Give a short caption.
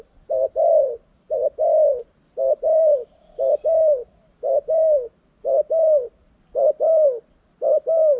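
Spotted dove cooing.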